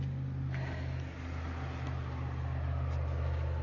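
Car engine idling: a steady low hum that holds at one level throughout.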